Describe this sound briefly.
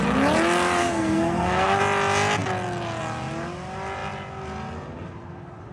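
Drift cars on track, their engines revving up and down over and over as they slide past, with tyre squeal.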